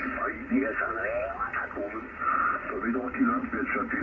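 Amateur radio voice on lower sideband in the 40-metre band, received on an Icom IC-756 transceiver and heard from its speaker: a narrow, thin-sounding voice with nothing above about 3 kHz, over a light hiss, while the tuning knob is nudged.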